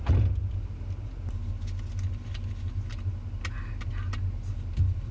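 Rear door of a Ford F-150 pickup slammed shut about half a second in, the loudest sound, over the steady low hum of the truck idling. There are light clicks and rattles from the cab afterwards and a softer thump near the end.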